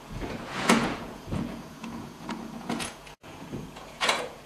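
Retaining clips being prised off a flat-screen TV's sheet-metal back panel with a screwdriver: several scattered short clicks and scrapes, the strongest about a second in and near the end.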